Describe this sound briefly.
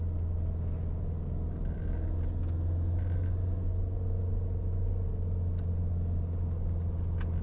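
Fiat Ducato's 2.3-litre four-cylinder turbodiesel pulling hard under full acceleration, heard from inside the cab with road and wind noise. The engine note climbs.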